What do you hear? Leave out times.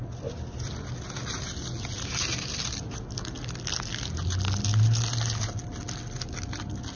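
Aluminium foil crinkling as hands peel it off a foil-wrapped toy car: a continuous crackle full of sharp little crinkles.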